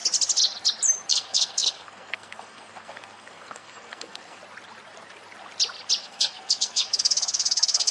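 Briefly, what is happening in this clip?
Eurasian tree sparrows chirping rapidly and continuously: a lure call recording used to attract sparrows.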